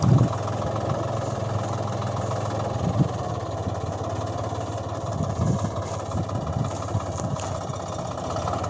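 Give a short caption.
Tractor engine running steadily at idle, with a few brief low thumps.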